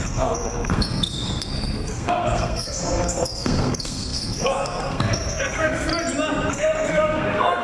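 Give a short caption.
Basketball dribbled on a hardwood gym floor, heard as repeated thuds, with players' voices calling across the court.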